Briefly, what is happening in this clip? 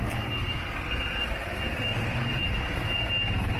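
Street traffic: vehicle engines running with a steady low rumble.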